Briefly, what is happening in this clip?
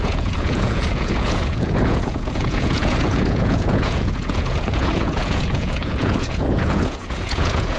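Wind rumbling on an action camera's microphone over the roar of mountain-bike tyres on a dirt trail at speed, with knocks and rattles from the bumps.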